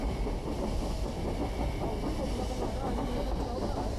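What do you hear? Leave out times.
Nilgiri Mountain Railway steam-hauled train running along the track, heard from inside a coach: a steady dense clatter of wheels and carriages with a low rumble beneath.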